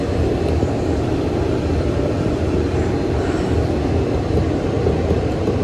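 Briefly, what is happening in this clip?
ThyssenKrupp Endura MRL hydraulic elevator car travelling: a steady low rumble of the ride heard from inside the cab.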